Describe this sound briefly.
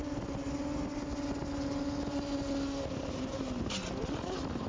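Sport-bike engines running at steady high revs, their pitch dipping and rising a little now and then, over wind and road noise at highway speed.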